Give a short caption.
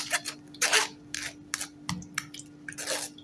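Green chutney water dripping through a fine mesh strainer into a steel bowl.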